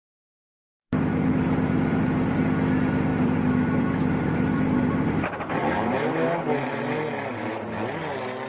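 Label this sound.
race car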